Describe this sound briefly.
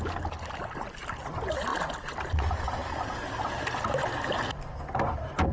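Kayak paddle strokes dipping and splashing in calm river water, with water trickling off the blades between strokes, at an irregular pace. A low rumble runs underneath.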